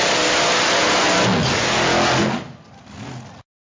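Supercharged dragster engine revving hard during a burnout, its rear slick spinning in smoke on the pavement. The sound drops away about two and a half seconds in and cuts off suddenly shortly after.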